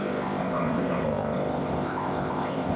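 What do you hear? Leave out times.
Thrill ride's drive motors whining as the arm swings and the gondola wheel turns.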